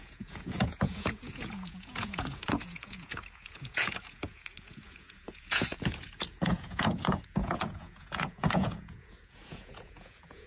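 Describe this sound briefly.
Digging in a hard, dry dirt bank: rapid scraping and chipping strokes with loose soil crumbling away.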